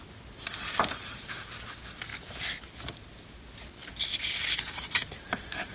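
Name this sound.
paper handling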